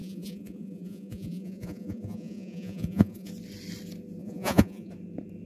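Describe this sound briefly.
Steady low background hum.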